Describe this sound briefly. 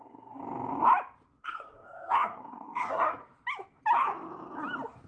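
Pug puppy growling and barking in play, a long string of short growls and sharp yaps in quick succession with brief pauses between.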